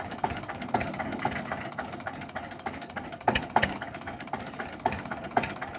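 Old Eicher tractor's diesel engine running under a heavily loaded sugarcane trolley, with a sharp knock about twice a second over the steady engine sound.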